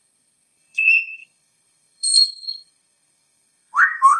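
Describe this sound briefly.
African grey parrot giving a string of short, separate whistles and chirps, about seven in all, some clear and high.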